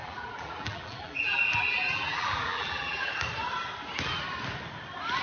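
A volleyball is bounced on a hardwood gym floor a few times before a serve. About a second in comes a short, steady whistle blast, followed by sharp ball contacts as the rally starts. Players' and spectators' voices echo around the hall, with shouting near the end.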